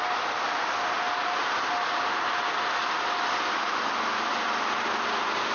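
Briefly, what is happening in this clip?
Boeing 747-8F's four GEnx-2B turbofan engines heard as a steady rushing noise while the jet rolls along the runway after landing.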